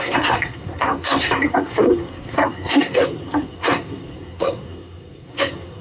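Metal spoon stirring cauliflower florets in water in a stainless steel saucepan, clinking against the pan's side in irregular taps, one or two a second, that stop near the end.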